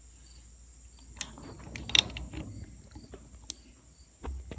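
Hand lever pop-rivet tool being worked on sheet-metal lockers: a string of irregular metallic clicks and rattles as the handles are squeezed and the jaws grip the rivet, the sharpest about two seconds in.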